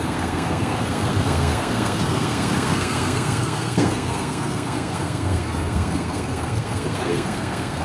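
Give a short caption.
Heavy diesel dump truck engine running at idle, a steady low rumble mixed with passing traffic noise.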